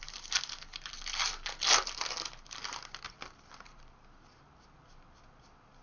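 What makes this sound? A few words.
foil wrapper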